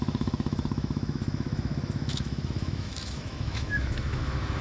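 Bus engine running with a fast, even throb as the bus drives past on the road.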